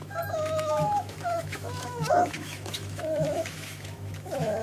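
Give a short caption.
Dogo Argentino puppies whining as they play.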